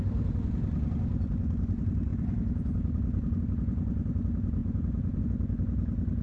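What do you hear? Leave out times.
ATV engine running steadily at low, even speed, a constant drone that hardly changes pitch.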